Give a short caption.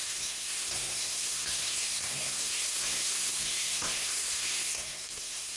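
Pork pieces sizzling as they are stir-fried over high heat in a pan: a steady frying hiss with frequent clicks and scrapes of the spatula against the pan.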